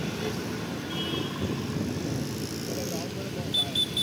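Road traffic noise heard from a moving vehicle on a wet street: a steady, dense low rumble of engines and tyres, with a brief high tone about a second in and another near the end.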